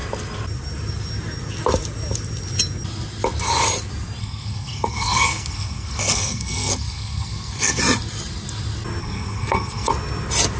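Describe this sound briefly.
Knife chopping on a wooden cutting board in irregular, widely spaced strokes, a handful of them sharp and much louder than the rest.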